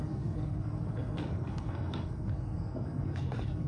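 A person drinking in gulps from a plastic bottle, with a few faint clicks of the plastic.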